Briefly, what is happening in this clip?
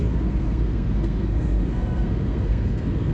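Steady cabin noise inside an Airbus A320neo on its approach: a dense low rumble of airflow and the Pratt & Whitney PW1100G geared turbofans, with a faint steady high hum over it.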